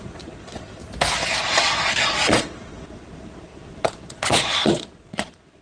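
A cat's plastic cone collar knocking and scraping on a tiled floor: several sharp knocks, the loudest right at the start and about halfway through, with a scraping rustle between them.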